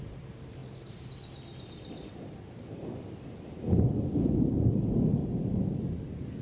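Thunder: a low rumble builds, then a loud peal breaks suddenly about three and a half seconds in and rolls on for about three seconds, fading.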